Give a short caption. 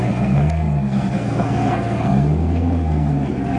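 Alfa Romeo Disco Volante's V8 engine idling steadily.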